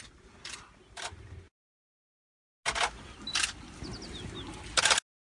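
A few sharp clicks and snaps in two short bursts, the loudest near the end, with faint high chirps in the middle of the second burst. The sound cuts out completely in between for about a second.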